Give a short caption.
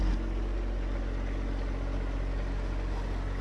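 John Deere 1025R compact tractor's three-cylinder diesel running steadily while its rear scrape blade drags through loose gravel, the stones scraping and rattling against the blade.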